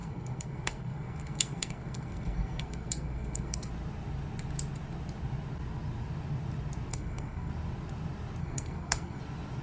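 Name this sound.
plastic bricks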